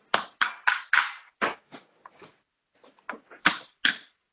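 Whole black peppercorns being smashed with hard knocks on a kitchen surface. About half a dozen quick strikes come in the first two seconds, then there is a pause, then a few more, the loudest near the end.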